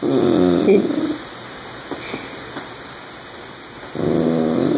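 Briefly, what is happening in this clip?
Shetland sheepdog 'talking'.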